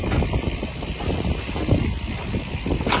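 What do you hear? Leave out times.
Wind buffeting a phone microphone on a boat at sea.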